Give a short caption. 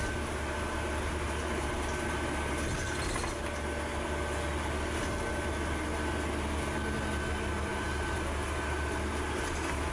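Interior sound of a moving Stagecoach bus: a steady, loud low engine drone with road and body noise.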